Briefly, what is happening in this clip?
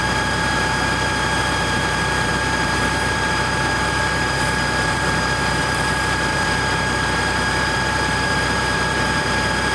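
Fire engine's engine and pump running steadily, a constant drone with a steady whine.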